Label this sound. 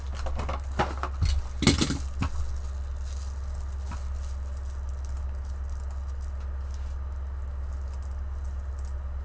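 card packs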